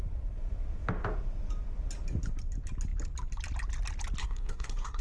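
Melted butter being poured into a ceramic bowl of egg and milk mixture, then a metal fork beating the mixture, clinking rapidly against the sides of the bowl from about one and a half seconds in.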